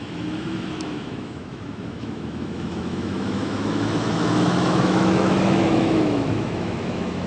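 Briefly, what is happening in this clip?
Road traffic driving over the crossing.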